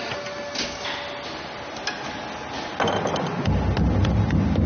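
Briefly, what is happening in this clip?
Sharp metallic clicks and taps from work on grand-piano strings at the tuning-pin end.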